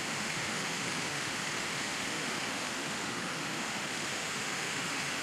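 Steady, even rushing noise with no distinct events, starting abruptly at the start.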